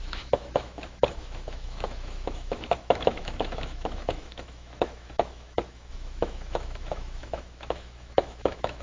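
Chalk tapping against a blackboard as words are written out: a quick, irregular run of sharp little clicks.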